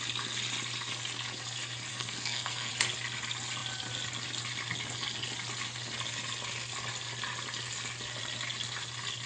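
Chicken necks deep-frying in a wok of hot oil, a steady sizzle as they start to brown. A single sharp click about three seconds in.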